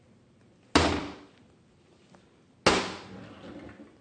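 Wooden kitchen cabinet doors being shut twice, about two seconds apart, each a sharp knock that rings out briefly.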